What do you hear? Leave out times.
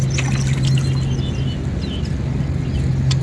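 A steady low hum.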